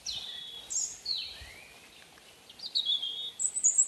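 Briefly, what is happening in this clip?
Forest birds calling: many short, high chirps and quick falling whistles, one after another.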